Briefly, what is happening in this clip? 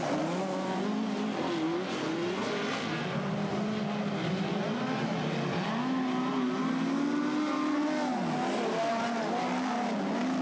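Several speedcars (midget racing cars) racing together on a dirt oval, their engines revving continuously. The overlapping engine notes rise and fall throughout.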